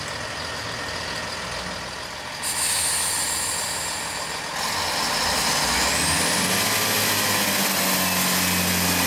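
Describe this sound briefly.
Great Western Railway Class 165 Turbo diesel multiple unit approaching along the platform, its engine and wheel noise growing steadily louder.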